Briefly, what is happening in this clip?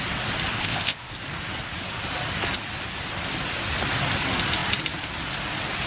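Heavy rain falling steadily on forest leaves and stone, a dense even hiss.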